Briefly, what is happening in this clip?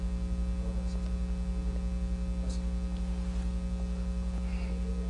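Steady electrical mains hum on the recording: a low buzz with a few fainter higher overtones, unchanging throughout.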